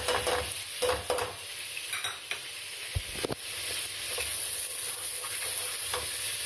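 Browned onions, ginger-garlic paste and ground spices sizzling in hot oil in a metal pot, stirred and scraped with a wooden spoon, with a few knocks of the spoon against the pot in the first half.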